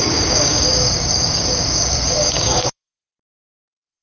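Steady chorus of crickets, a high continuous chirring, cutting off suddenly about three seconds in.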